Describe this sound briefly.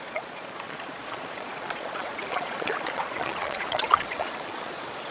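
Shallow lake water lapping and trickling along a muddy shore, a steady wash broken by three brief bouts of splashing.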